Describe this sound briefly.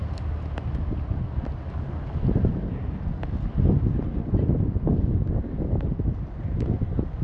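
Wind buffeting the camera microphone.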